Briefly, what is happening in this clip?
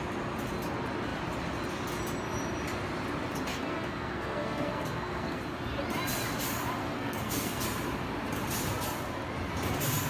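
Indoor amusement-ride din with voices throughout.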